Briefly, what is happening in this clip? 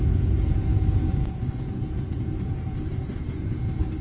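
Cabin noise of a Boeing 777 rolling on the ground: a steady low rumble from the wheels and airframe, with a faint steady whine from the jet engines.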